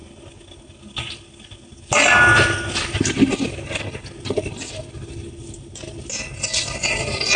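A metal spatula scraping and clanking against a large metal wok as it works sauce over raw chicken. A sudden scrape with a short metallic ring about one and a half seconds in, then softer scraping, and another scrape near the end.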